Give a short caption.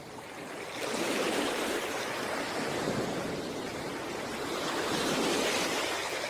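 Small sea waves washing onto a shore.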